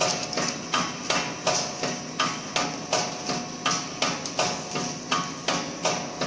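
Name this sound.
cutting machine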